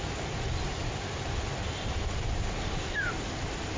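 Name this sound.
songbird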